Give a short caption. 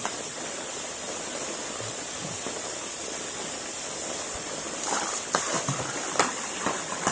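Swimming-pool water churning with a steady hiss.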